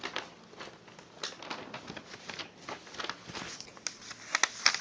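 Paper rustling and crinkling as a large folded instruction manual is opened out and spread flat: a run of irregular crackles, a few louder ones about four and a half seconds in.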